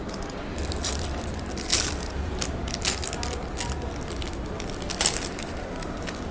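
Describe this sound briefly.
Trading-card pack wrapper crinkling and tearing, with cards handled: a string of irregular rustles and sharp clicks over a steady low hum.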